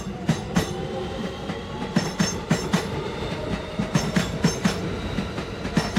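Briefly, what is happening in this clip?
R160B subway train with Siemens propulsion accelerating out of the station: its traction motors give a rising, stepped whine while the wheels clatter in clusters of clicks over rail joints.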